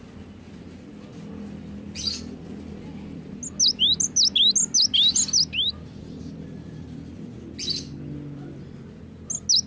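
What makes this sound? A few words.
tit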